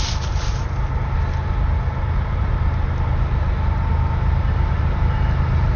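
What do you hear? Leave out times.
GE ES44AC-H diesel-electric locomotive approaching at slow speed, its V12 diesel engine humming steadily and growing louder.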